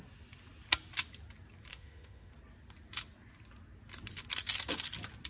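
Sharp metal-and-plastic clicks of a hand-held self-adjusting wire stripper being worked and handled: two loud snaps about half a second in, a couple more, then a rapid clatter of clicks near the end.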